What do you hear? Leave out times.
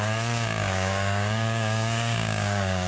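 Large Stihl chainsaw running at full throttle as it bucks through a big white pine log, its pitch wavering as the chain loads up in the cut.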